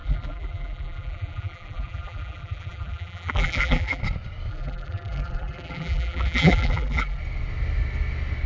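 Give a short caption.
A vehicle engine running steadily, with a handful of sharp knocks and rattles.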